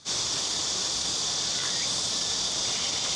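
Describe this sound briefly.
Insects calling.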